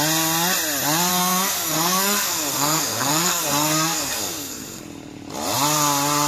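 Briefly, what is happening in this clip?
Chainsaw running at high revs and cutting wood. Its pitch dips and recovers again and again as the chain loads up in the cut.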